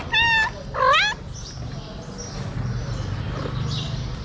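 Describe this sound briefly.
A street cat meowing.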